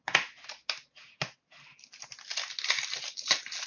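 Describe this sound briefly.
A hockey card pack's wrapper being torn open and crinkled.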